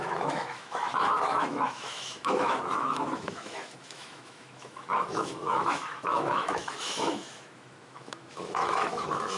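Boxer puppy growling in play, in about four rough bouts a second or two long with short pauses between them.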